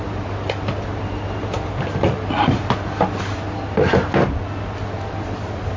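Handling noise from a Redmi Pad SE tablet and its cardboard screen-protector packet being moved about on a desk: scattered light taps and clicks, with a cluster of sharper knocks in the middle.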